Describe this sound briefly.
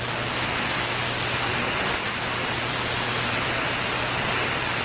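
Steady shortwave static and hiss from an SDRplay receiver tuned to the 4930 kHz Voice of America broadcast, with a low steady hum underneath; no programme speech comes through the noise.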